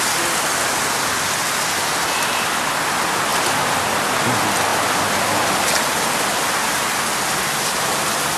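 Shallow creek water running over rocks: a steady, even rush.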